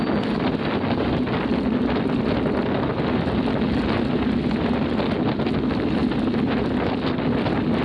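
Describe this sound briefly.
Steady wind noise buffeting the microphone while riding a mountain bike, mixed with the rumble of the tyres on a gravel dirt track and many small clicks and rattles.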